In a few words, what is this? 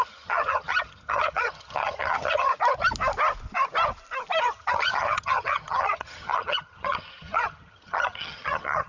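dog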